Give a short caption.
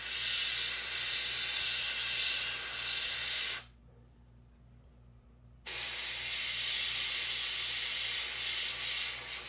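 Airbrush spraying white paint through a stencil.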